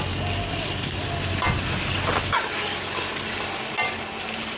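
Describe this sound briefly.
Dry leaves crackling and rustling as they are crumpled and packed around the lid of a metal cooking pot to seal it, with scattered sharp clicks.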